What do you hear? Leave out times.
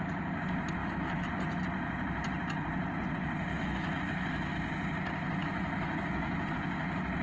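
An engine idling steadily, with now and then a faint click of steel rebar being bent on a wooden jig.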